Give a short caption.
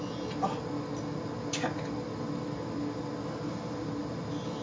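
A steady hum made of several fixed tones.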